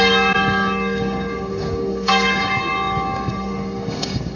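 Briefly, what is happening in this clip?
Church bells tolling before the service begins.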